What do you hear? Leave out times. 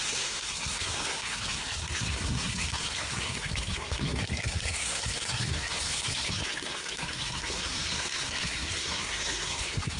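Water trickling and splashing steadily from a granite column fountain down the stone into its pebble-filled basin.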